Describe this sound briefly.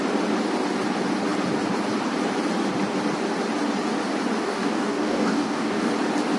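Steady rushing noise at an even level, with no distinct clicks or other events.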